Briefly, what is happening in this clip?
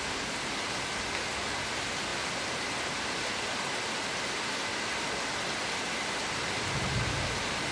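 Steady rain falling, an even hiss throughout.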